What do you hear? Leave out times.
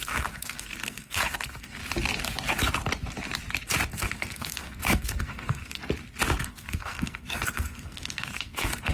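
Dried plaster clay chips cracking and crunching as they are squeezed and kneaded by hand into soft slime, a dense run of small crackles and clicks.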